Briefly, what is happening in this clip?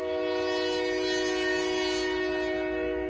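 Diesel locomotive's multi-chime air horn sounding two long blasts.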